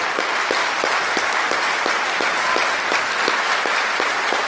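Concert audience applauding, with loud claps falling in an even beat of about three a second over the general clapping.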